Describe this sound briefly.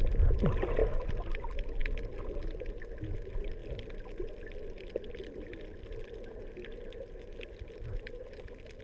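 Underwater water noise heard through an action camera's waterproof housing while snorkeling.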